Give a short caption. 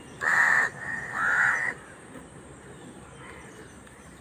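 A flock of house crows cawing in harsh, repeated bouts as they compete over food, several birds calling over one another.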